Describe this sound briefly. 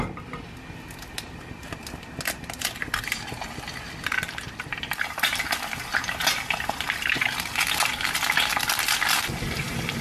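A pot of doenjang jjigae (soybean-paste stew) boiling hard, a steady bubbling.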